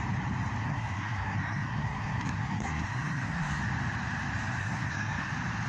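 Steady outdoor background rumble with a hiss above it, unbroken and without any clear tone, and one faint tap a little under two and a half seconds in.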